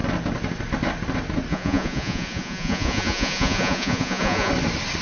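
Ground fountain firework spraying sparks: a steady rushing noise with a few scattered crackles.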